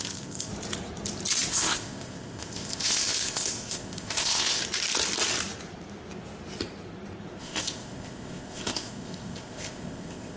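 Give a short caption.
A trading-card pack wrapper being torn and crinkled, with a few light clicks of cards being handled.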